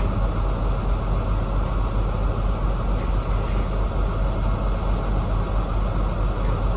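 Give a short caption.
KamAZ truck's diesel engine running steadily at a constant pace.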